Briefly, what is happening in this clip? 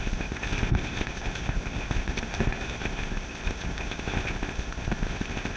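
Mountain bike riding over a rocky dirt trail: a steady crunch of tyres on gravel with frequent knocks and rattles as the bike bounces over stones, over a low rumble.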